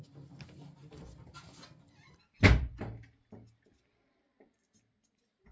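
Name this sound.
food preparation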